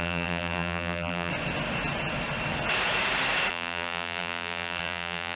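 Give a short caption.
Ship's engines droning steadily under a loud rushing noise, heard on deck in pack ice.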